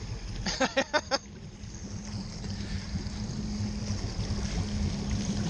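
Motorboat engine running with a steady low hum over wind and water noise, getting louder as the boat takes up the slack in the tow rope. A short burst of voice about half a second in.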